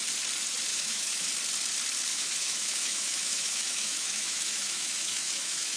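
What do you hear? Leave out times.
Steady hiss of running water in a penguin pool, even and unbroken throughout.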